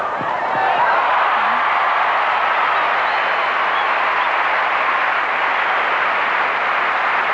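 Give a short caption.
A few sharp pops of a tennis ball struck by rackets on a grass court.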